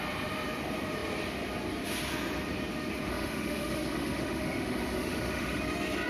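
Meitetsu 6500 series electric train pulling into an underground station platform. Its running rumble grows slowly louder as it approaches, with short hisses about two seconds in and again near the end.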